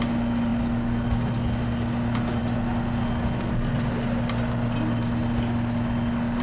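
Fishing boat's engine running steadily under way, heard from inside the wheelhouse as a loud, even drone with a strong low hum, with scattered sharp ticks over it.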